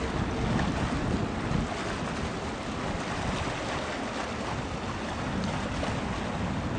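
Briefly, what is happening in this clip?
Steady rush of wind on the microphone mixed with waves lapping on open water.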